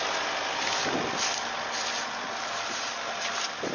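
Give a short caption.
An engine running steadily.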